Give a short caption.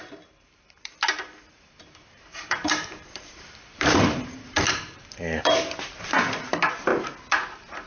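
A hammer striking the metal pump housing of a pressure washer again and again, trying to knock the pump loose from the engine shaft. The blows come in bursts.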